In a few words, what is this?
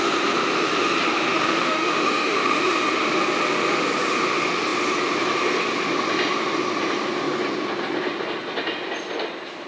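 freight train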